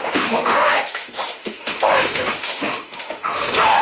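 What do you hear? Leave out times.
Dogs barking and yipping in rapid, overlapping bursts, with whimpering, during rough play-fighting.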